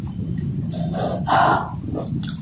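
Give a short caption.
A person's quiet breathing: two short breaths or sniffs.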